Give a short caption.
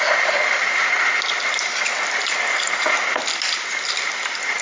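Wet mouth sounds of a person eating chewy stir-fried instant noodles with chopsticks: sticky, squishy chewing and slurping with scattered small clicks.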